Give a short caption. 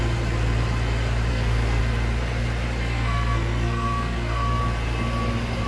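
Heavy diesel engines of earth-moving machinery running steadily under load.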